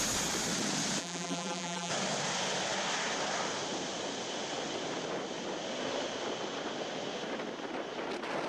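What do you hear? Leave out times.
Four-engined jet airliner running at high power as it rolls away down a wet runway.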